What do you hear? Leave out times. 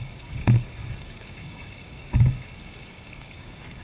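Lady Knox Geyser erupting: a steady rush of spraying water and steam.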